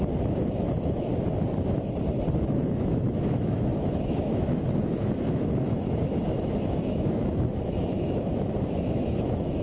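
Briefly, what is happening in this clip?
Wind buffeting the camera's microphone on a fast bicycle descent: a loud, steady rushing rumble.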